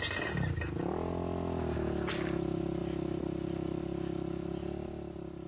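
Clattering knocks, then a vehicle engine that picks up briefly and settles into a steady run, with one sharp click partway through. It fades out near the end.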